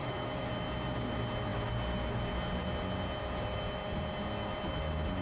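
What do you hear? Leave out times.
Small electric winch motor of a Huina remote-control crawler crane whining steadily as it hoists a toy excavator on its cable.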